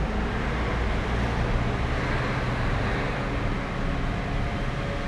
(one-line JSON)
{"title": "Poznan, Jerzyce, at the office, small larder - out of the window of small larder", "date": "2013-07-18 08:44:00", "description": "street ambience recorded from a small window in a back room in the office. heavy traffic, cars, trams, all trains heading north and east swing on the tracks nearby", "latitude": "52.41", "longitude": "16.91", "altitude": "73", "timezone": "Europe/Warsaw"}